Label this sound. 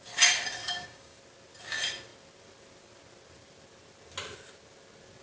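spoon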